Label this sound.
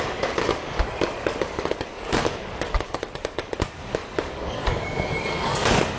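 fireworks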